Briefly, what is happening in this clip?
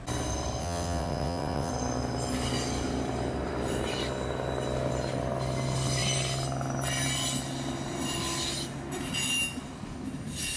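Kustpilen passenger train rolling past at a level crossing, its wheels squealing on the rails with high, shifting tones that come and go over a steady low hum.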